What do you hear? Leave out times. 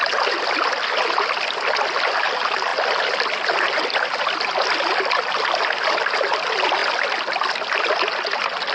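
Stream water rushing over rocks in a steady, even rush.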